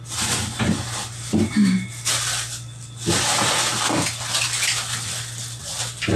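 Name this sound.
rooster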